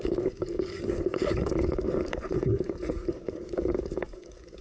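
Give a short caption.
Water gurgling and sloshing around a camera that is partly or fully underwater as a snorkeler swims.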